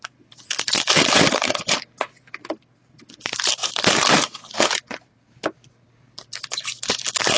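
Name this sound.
card pack wrapper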